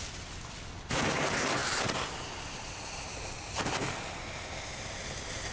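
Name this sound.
Roman candle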